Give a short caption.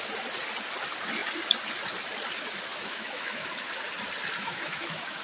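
Mountain stream running over rocks, a steady rushing and trickling wash with a small cascade splashing into a pool.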